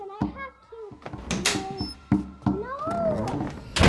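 A girl's voice whimpering in wavering, rising-and-falling wails, with a few knocks. A loud sudden noise starts right at the end.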